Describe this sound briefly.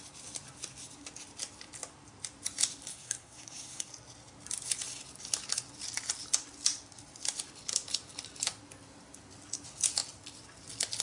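Paper masking tape being pinched and folded into small accordion bumps by hand, making irregular small crinkles and crackles.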